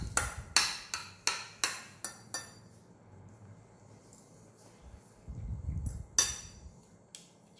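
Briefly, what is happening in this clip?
Metal spoons and forks clinking and scraping against ceramic plates and bowls during a meal.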